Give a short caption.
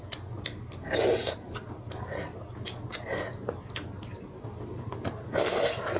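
Close-miked mukbang eating of snakehead fish porridge.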